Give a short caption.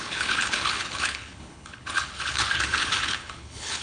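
Plastic clattering and rustling from toy cars being pushed over a flexible snap-together plastic racetrack, with the track pieces shifting, in irregular bursts and a few sharp clicks.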